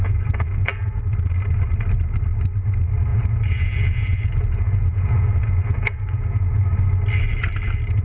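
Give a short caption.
Wind rushing over the camera microphone and bicycle tyres rumbling on asphalt during a fast road-bike descent: a loud, steady low rumble with scattered clicks. A higher hiss cuts in and out several times.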